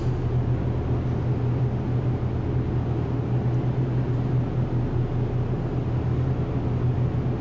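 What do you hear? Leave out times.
Boat engine droning steadily at an even pitch, heard from on board.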